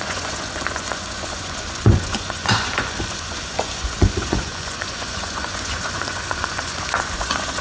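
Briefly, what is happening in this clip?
Chicken adobo simmering and sizzling in a stainless steel pan while a plastic spoon stirs and turns the pieces.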